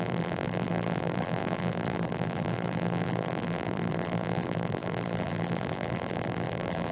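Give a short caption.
Steady road noise inside a car's cabin while driving on a snow-covered road: engine and tyre rumble.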